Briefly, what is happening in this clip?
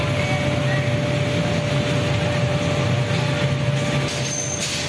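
Glass-melting furnace's burner and air blower running with a steady rumbling rush and a constant hum tone.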